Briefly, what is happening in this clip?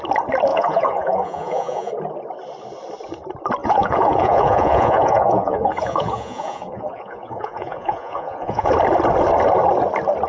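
Scuba diver breathing through a regulator underwater.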